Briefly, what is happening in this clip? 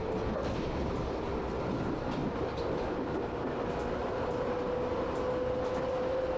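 Running sound inside a Tobu 10000 series electric train's motor car: the traction motors and gears hum in a pitch that rises steadily as the train accelerates, over a low rumble, with the wheels clicking over rail joints now and then.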